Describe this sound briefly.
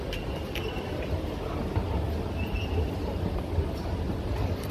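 Escalator running: a steady low rumble from its drive and moving steps.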